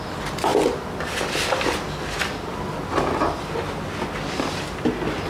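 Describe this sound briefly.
Handling of a cardboard shoebox and its contents: paper cards and tissue rustling, with scattered light knocks.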